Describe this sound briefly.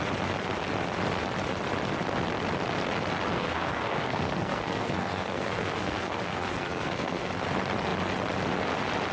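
DJI Phantom 4 quadcopter in flight, heard from a camera mounted on the drone itself: its four propellers and motors make a steady, loud whir with a faint low hum, mixed with wind rushing over the microphone.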